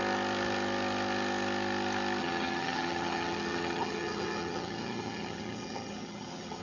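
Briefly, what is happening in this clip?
Tchibo capsule coffee machine's pump running as it brews coffee into a mug.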